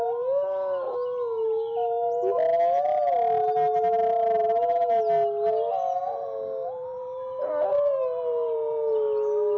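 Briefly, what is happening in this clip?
Wolves howling together in chorus: two or more long, overlapping howls held at different pitches, each gliding slowly up and down.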